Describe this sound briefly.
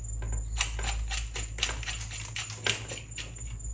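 Scattered light clicks and taps of a small metal carburetor being handled and fitted back onto a 125cc pit bike engine.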